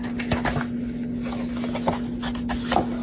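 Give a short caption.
Paper card being handled and turned over in the hands: soft rubbing and scraping with a few light ticks, over a steady low hum.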